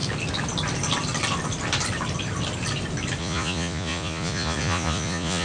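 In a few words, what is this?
running water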